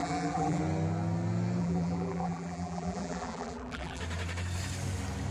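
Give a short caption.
A car engine revving up and down a few times.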